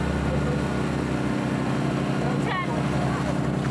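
An engine running steadily at a constant speed, a continuous even hum with no revving.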